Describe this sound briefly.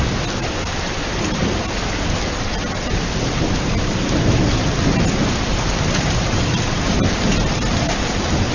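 Steady rain falling on leaves, a dense hiss full of fine drop ticks.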